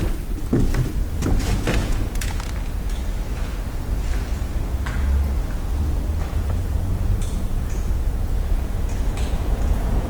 Avenida da Liberdade Fundão, Portugal - Cinema Gardunha
Sounds from an abandoned movie theater
30 July 2014, 12:00